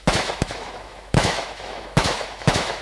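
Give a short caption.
Lesli Dezemberfest 512-shot compound firework cake firing.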